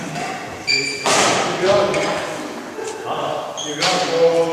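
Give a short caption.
Badminton rackets striking a shuttlecock during doubles play, a series of sharp hits echoing around a large sports hall, with players' voices between them.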